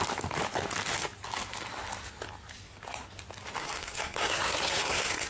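Clear plastic wrap crinkling as it is pulled off a boxed card-making kit by hand, quieter in the middle and louder again near the end.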